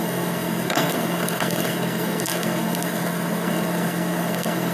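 A steady low hum of room noise, broken by a few light clicks and rustles from handling toys and bags, the loudest about a second in.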